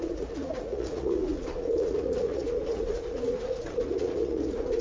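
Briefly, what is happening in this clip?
Rakdher pigeons cooing continuously, overlapping low, wavering coos.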